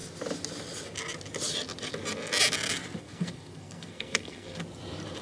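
Handling noise as a foam aquarium background is worked into place inside a glass tank: light clicks and rustles of hands and foam against the glass, with two brief scrapes, the longer one about two and a half seconds in.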